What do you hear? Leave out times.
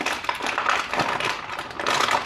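Plastic wrapper of a roasted seaweed snack packet crinkling and crackling in a dense, irregular stream as it is worked open by hand.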